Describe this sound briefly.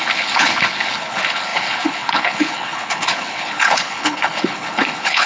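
Footsteps and light shuffling on a concrete porch, with scattered small clicks and knocks.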